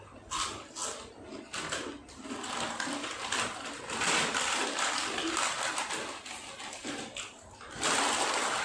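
Potato chips crunching in irregular bursts as two people chew fast with full mouths, with foil chip packets rustling as hands dig into them.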